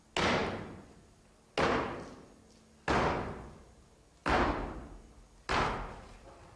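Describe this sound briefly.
A series of heavy, echoing slams: a faint one first.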